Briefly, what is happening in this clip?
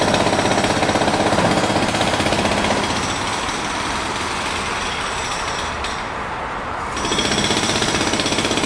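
Jackhammer hammering rapidly in several long bursts, easing off briefly between them.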